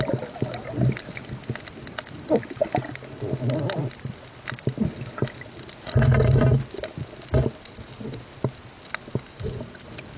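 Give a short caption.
Underwater sound picked up by a diver's camera: water noise with many scattered clicks and knocks, and a few louder bumps and rustles.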